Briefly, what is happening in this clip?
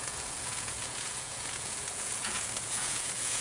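Filet mignon steaks sizzling steadily as they sear on a grill grate over direct charcoal heat, with a few faint ticks.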